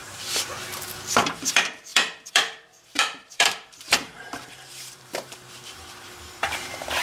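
A run of about seven sharp metallic knocks with a short ring, roughly two a second, from about one and a half seconds in, as a hand tool strikes the transmission and crossmember into line under the car. Fainter knocks come before and after.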